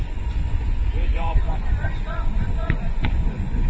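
Two sharp thuds of a soccer ball being struck, close together near the end, about a third of a second apart, over a steady low rumble.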